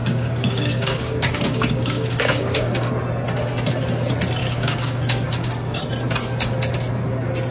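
Quarters clinking in a coin pusher machine: coins drop onto the playfield and clatter against the coins already lying there, in irregular clinks over a steady low machine hum.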